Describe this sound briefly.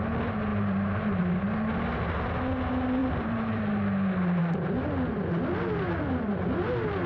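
Kart cross's motorcycle-derived engine racing, heard onboard, its revs rising and falling through the corners.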